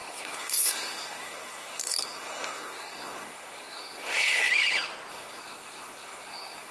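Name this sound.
fishing reel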